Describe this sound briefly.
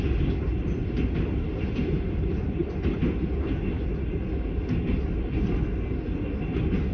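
Train heard from on board as it crosses a steel truss bridge: a loud, steady running rumble of the carriage on the rails.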